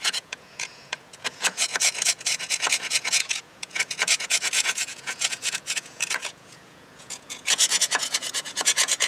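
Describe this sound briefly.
A hand scraper scraping barnacle residue off a boat's painted metal bracket, in quick rasping strokes with a few short breaks. The barnacles have been softened with a barnacle remover, so they scrape off easily.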